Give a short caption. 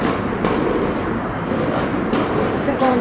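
Indistinct conversation of people talking, over a steady background hiss.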